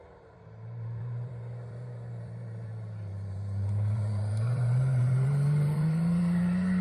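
Nissan Patrol off-roader's engine driving under load at fairly steady revs, then revving up with a steadily rising pitch over the last three seconds as it accelerates along the course.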